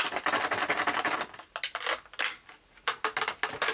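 Clear plastic packaging crinkling and crackling as a collectible figure is worked out of it, followed by a few sharp plastic clicks.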